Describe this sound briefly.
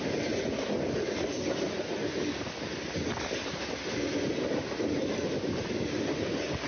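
Freight train of boxcars, flatcars and tank cars passing close at speed: a steady rumble of wheels with a rhythmic clickety-clack over the rail joints.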